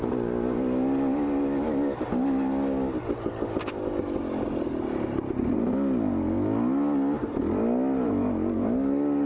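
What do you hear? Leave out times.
KTM 250 XC two-stroke dirt bike engine being ridden, its pitch rising and falling again and again as the throttle is opened and rolled off.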